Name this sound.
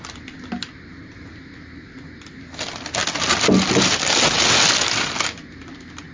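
plastic bag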